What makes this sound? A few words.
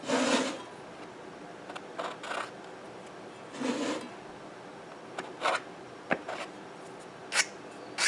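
scraping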